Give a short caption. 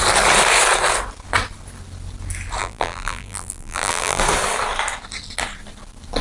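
Crinkling and rustling of a plant's white wrapping sleeve as it is pulled off a potted aglaonema, in two stretches with a few short clicks between them.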